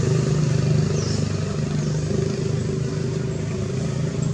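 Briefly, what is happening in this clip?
A motor vehicle engine running steadily, a low hum that slowly grows quieter.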